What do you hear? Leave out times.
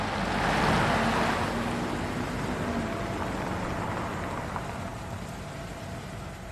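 A minivan driving past.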